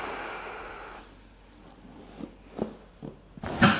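A patient's long breath out through the nose, lasting about a second, on the cue to breathe out during a neck manipulation. A few faint ticks follow, then a brief sharper sound near the end.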